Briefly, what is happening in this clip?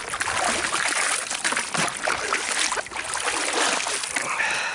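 Water splashing and sloshing irregularly as freshly gutted perch are rinsed by hand.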